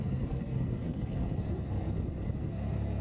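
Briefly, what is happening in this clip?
2017 Polaris RZR Turbo's turbocharged twin-cylinder engine running under throttle, its pitch rising through four pulls and dropping sharply each time the throttle is lifted.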